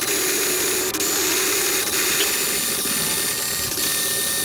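Margaritaville Maui On-the-go battery-powered portable blender running its automatic cycle, shaving ice in the top section and blending in the base. The cycle is heard sped up as a steady mechanical whir with a few faint clicks.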